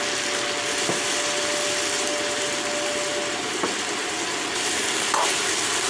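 Diced potatoes and minced pork sizzling in a wok while a metal spatula stirs them, with a couple of light clicks of the spatula on the pan and one sharper clack near the end.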